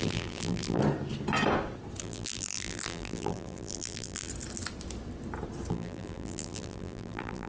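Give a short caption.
Chef's knife cutting through a whole head of garlic on a wooden cutting board.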